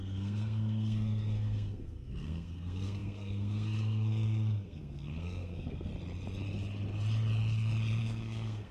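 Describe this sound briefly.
Boat engine running.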